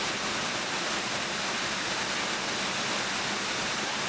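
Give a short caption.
A waterfall rushing: a steady, unbroken sound of falling water.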